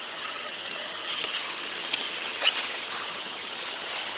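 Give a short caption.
Leaves rustling over a steady, hissy outdoor background, with scattered short crackles and clicks.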